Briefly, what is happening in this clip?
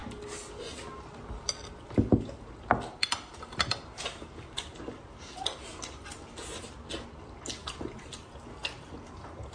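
Close-miked eating sounds: chewing and wet mouth sounds on soft rice-flour-coated steamed pork, with chopsticks clicking against a ceramic bowl, a dense scatter of short clicks.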